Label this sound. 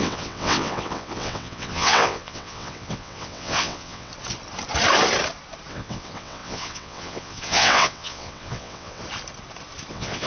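shovel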